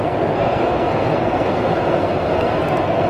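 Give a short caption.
Jet engines of a Boeing 767 airliner running steadily at taxi power as it rolls slowly along a snowy taxiway: an even roar with a faint whine above it.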